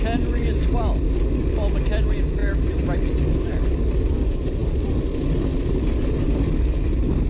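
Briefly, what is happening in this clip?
Wind rushing over the microphone of a bicycle-mounted camera, with the tyres of road bikes rolling on rough chip-seal asphalt, at a steady level.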